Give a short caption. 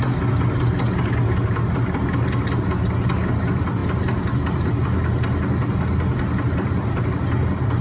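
Homemade magnet-engine machine running: flywheel, crankshaft and linkages turning, with a steady low hum and a continuous light mechanical clicking and rattling.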